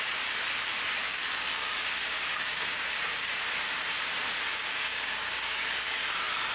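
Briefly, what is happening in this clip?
Steady hiss of steam in the cab of a K-36 narrow-gauge steam locomotive, with no exhaust beat.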